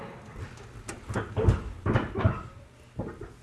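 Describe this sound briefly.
Irregular clunks and knocks inside a JR 211 series 3000-subseries electric train car.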